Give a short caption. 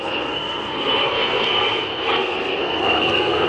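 Beriev Be-200ES amphibian flying past, its turbofan engines giving a high whistling whine that slides in pitch over a steady engine noise.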